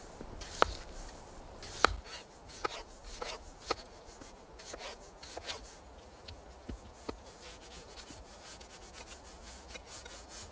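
Large knife slicing a raw potato into rounds on a wooden cutting board: irregular knocks as the blade goes through and hits the board, with the blade rubbing through the flesh. The strongest knocks come in the first two seconds and grow fainter after that.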